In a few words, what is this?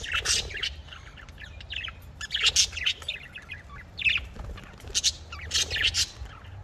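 budgie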